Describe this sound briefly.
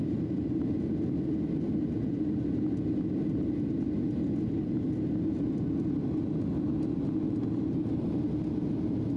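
Steady, loud engine and airflow noise inside the cabin of a Boeing 737-800 during its climb after takeoff, its CFM56-7B turbofans at climb power: a low even rumble with a faint high whine over it.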